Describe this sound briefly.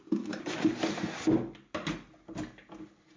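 Packaging being handled during an unboxing.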